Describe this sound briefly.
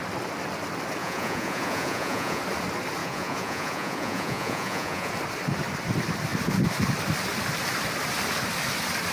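Steady watery hiss of car tyres rolling on a rain-soaked, partly flooded road.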